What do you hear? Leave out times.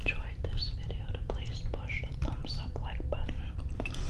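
Soft whispering close to a 3Dio binaural microphone, broken by many short wet clicks and smacks of chewing grape bubble gum.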